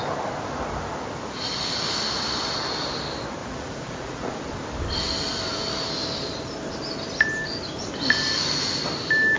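A woman breathing hard with effort: long hissing breaths about every three to four seconds. Three short high chirps near the end.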